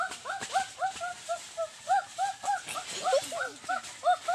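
An animal yelping in a fast run of short, rising-and-falling calls, about four a second, without a break.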